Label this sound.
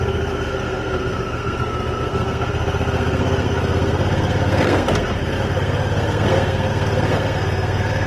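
motorcycle engine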